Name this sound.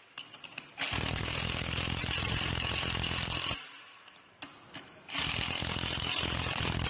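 power driver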